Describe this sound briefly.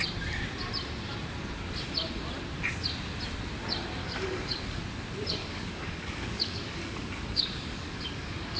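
Small birds chirping in short, repeated high notes over a steady background hum.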